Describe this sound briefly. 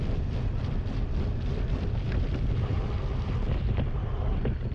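Wind buffeting a GoPro's microphone on a cyclocross bike at race speed: a loud, steady low rumble, broken by frequent sharp clicks and knocks as the bike rattles over rough ground.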